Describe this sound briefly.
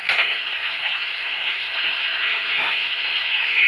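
Pan juices sizzling around a roast chicken in a stainless steel skillet fresh from a hot oven.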